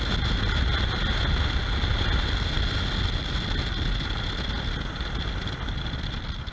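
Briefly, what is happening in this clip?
Motorcycle riding at road speed: wind buffeting the camera's microphone over the bike's steady engine and road noise.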